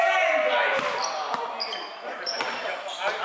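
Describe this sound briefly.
Volleyball rally in a gym: a string of sharp smacks of hands and arms striking the ball, echoing in the large hall, with players shouting to each other and short high squeaks of shoes on the wooden floor.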